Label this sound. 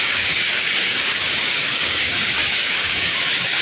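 stream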